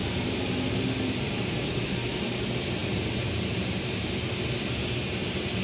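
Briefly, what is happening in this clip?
A steady, even rushing hiss that does not change in level or pitch.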